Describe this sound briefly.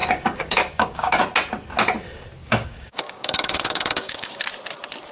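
Hammer blows on a wrench seated on a seized 17 mm axle-bushing bolt nut.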